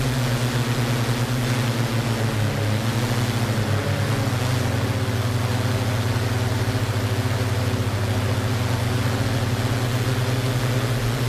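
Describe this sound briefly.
Yuneec Q500 quadcopter's electric motors and propellers running with a steady hum as it hovers.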